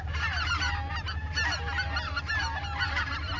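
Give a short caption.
A flock of greater white-fronted geese calling in flight: many overlapping honks and yelps run on without a break.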